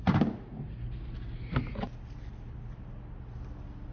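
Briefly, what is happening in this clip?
Plastic knocks and clicks from a 2019 Honda Ridgeline's engine air filter housing as the filter is swapped and the airbox lid is set back in place and pressed down. The knocks are scattered irregularly.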